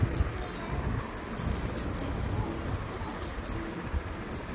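Shih Tzu puppy moving about and playing, with many quick irregular clicks and light knocks.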